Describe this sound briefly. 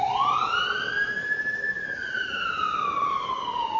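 Emergency vehicle siren wailing.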